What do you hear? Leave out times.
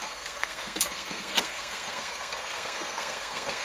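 Small vertical steam engine of a steam launch running: a steady hiss and mechanical clatter.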